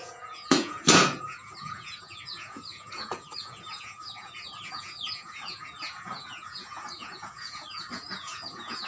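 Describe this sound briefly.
Chickens calling continuously in the background, a dense run of short high peeps.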